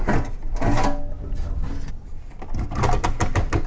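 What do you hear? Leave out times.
Clicks, knocks and rattles of a Compaq Deskpro desktop being taken apart by hand: its sheet-metal case, plastic parts, drive cage and cables being handled.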